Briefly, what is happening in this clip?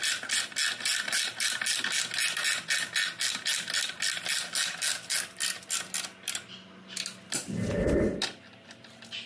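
Hand ratchet with an extension clicking as it turns a docking-point bolt into a motorcycle's rear fender strut.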